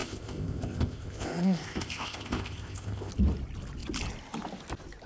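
Handling noises in a small fishing boat: irregular knocks, clicks and rustles, with one heavy thump about three and a half seconds in.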